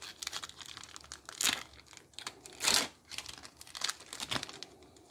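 Foil wrapper of a Pokémon trading card booster pack being torn open and crinkled by hand, in irregular crackles, loudest about a second and a half and three seconds in.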